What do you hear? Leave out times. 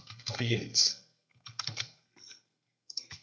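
Computer keyboard typing: quick runs of keystrokes in three short bursts, with brief pauses between them.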